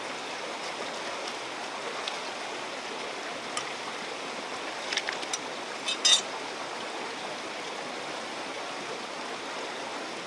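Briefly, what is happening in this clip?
A shallow stream running over rocks, a steady rush of water. A few short sharp clicks sound over it.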